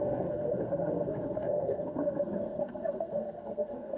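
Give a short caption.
Underwater sound in a swimming pool.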